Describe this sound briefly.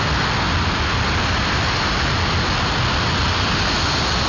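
Aerojet Rocketdyne RS-25 liquid hydrogen–liquid oxygen rocket engine firing steadily in a static hot-fire test: a loud, continuous, even noise with a faint steady high tone over it.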